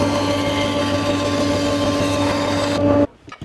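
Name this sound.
power tool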